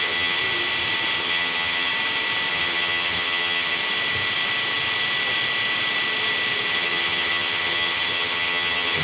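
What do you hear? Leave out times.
Steady hiss with a few faint, constant high whine tones underneath: recording self-noise from a camera's built-in microphone and circuitry.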